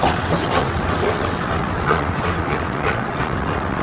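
Rottweiler's breathing and mouth sounds as it plays with a rubber dental chew toy, with a brief high note about two seconds in.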